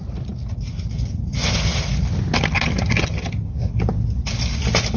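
Clear plastic candy-toy packaging being handled and opened: light crinkling and scattered small clicks and taps, over a steady low hum.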